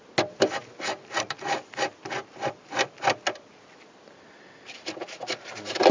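Ratchet wrench clicking in a quick even run, several clicks a second, as a 10 mm bolt on the wiper linkage is unscrewed. It stops about three seconds in, and near the end comes a short burst of clicking and scraping as the loosened bolts are handled.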